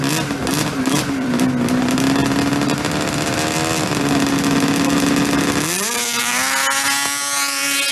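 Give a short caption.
Racing snowmobile engines.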